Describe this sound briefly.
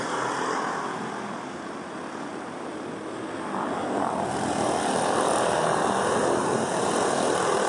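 A pack of go-karts with 5 hp Briggs & Stratton engines running together around a dirt oval.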